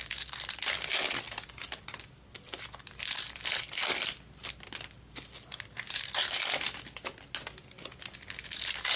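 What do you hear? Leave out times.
Foil trading-card pack wrappers being torn open and crinkled in the hands, in repeated bursts with short pauses between them.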